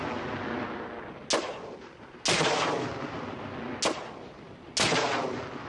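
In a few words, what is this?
explosion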